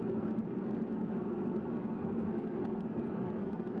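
Steady cockpit drone of a McDonnell Douglas MD-83 on final approach: rushing airflow with the even hum of its rear-mounted Pratt & Whitney JT8D engines.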